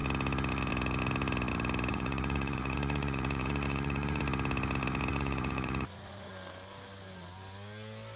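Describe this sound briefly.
Two-stroke string trimmer engine, just rebuilt after piston scoring from running straight petrol, starting up and running steady and loud.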